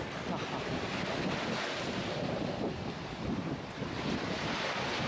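Small waves breaking and washing up a beach of coral rubble, surging in swells, with wind buffeting the microphone.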